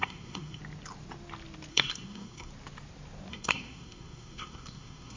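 A person chewing a mouthful of biscuit close to the microphone, with a few sharp mouth clicks scattered through, the loudest about one and a half seconds in and another about three and a half seconds in.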